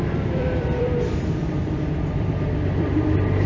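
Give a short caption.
Mercedes-Benz O405 city bus from 1985, heard from on board.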